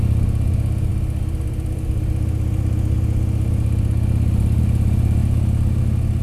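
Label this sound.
motorcycle engine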